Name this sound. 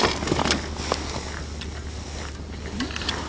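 fishing reel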